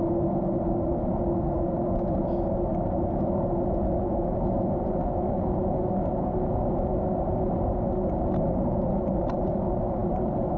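Wind and tyre noise picked up by a camera on a moving bicycle: a constant low rumble with a steady hum, and a few faint ticks.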